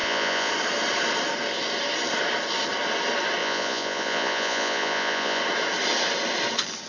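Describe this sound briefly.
Cordless heat gun running steadily, its fan giving a hiss with a steady whine, to heat an 8mm bullet connector for soldering.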